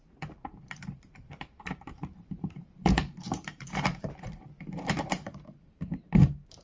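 Keys jangling on a ring, then a key fitted and turned in a Federal garage door bolt lock: a run of sharp metallic clicks and rattles, busiest and loudest from about three seconds in.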